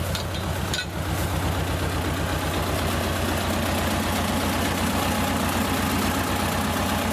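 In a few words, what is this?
tractor engine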